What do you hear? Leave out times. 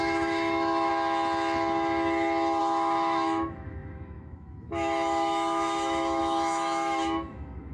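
Hopper cars of an ore train rolling past with wheel clatter. After a cut, an ex-Santa Fe GE C44-9W locomotive's air horn sounds the grade-crossing signal as it approaches: long, long, short, long, a chord of several tones in each blast.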